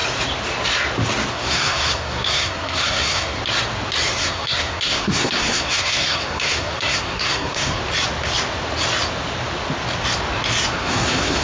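Chalk scratching in many short, irregular strokes as someone writes words by hand.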